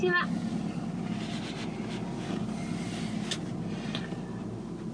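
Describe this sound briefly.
The 3.5-litre V6 of a 2008 Nissan Murano idling steadily, heard from inside the cabin.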